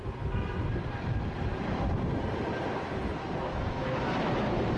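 Twin jet engines of a Boeing 787 airliner at takeoff power as it lifts off and climbs away: a steady rushing roar with faint whining tones, growing louder about four seconds in.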